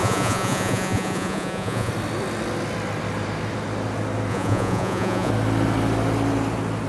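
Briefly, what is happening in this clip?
Road traffic.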